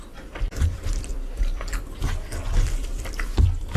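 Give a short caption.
Close-miked fingers squishing and mixing rice with curry gravy on a plate, making many small wet clicks and smacks.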